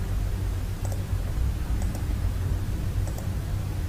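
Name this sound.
computer mouse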